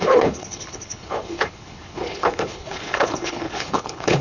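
A metal clunk about half a second in as the rear-door latch bar of an enclosed cargo trailer is turned, followed by a scattered string of light knocks and clicks from handling materials.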